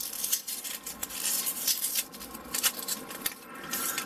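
Small glued pieces of XPS polystyrene foam being flexed and broken apart by hand, giving a run of faint crackles and ticks as the foam tears and crumbles. It is a strength test of a foam-to-foam glue joint.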